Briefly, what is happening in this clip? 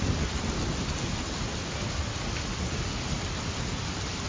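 Steady rain with a low rumble of thunder underneath.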